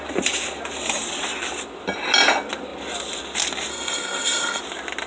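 Kitchenware being handled: a sharp clatter about two seconds in, with lighter knocks and rustling around it as the fried burritos are moved about on a paper plate.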